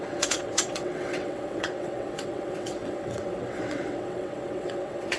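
Scattered sharp light clicks and taps as the metal milling fixture is handled and positioned under the cutter: a quick cluster about half a second in, a few single ones after, and one more near the end, over a steady machine hum.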